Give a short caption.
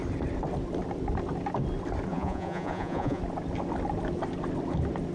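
Small waves slapping against the hull of a bass boat, with wind on the water and a run of short knocks and clunks from gear and feet on the deck.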